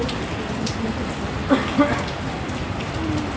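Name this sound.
rain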